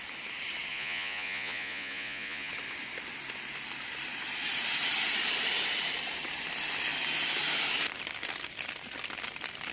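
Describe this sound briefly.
Cars passing on a rain-soaked road, their tyres hissing through standing water over falling rain.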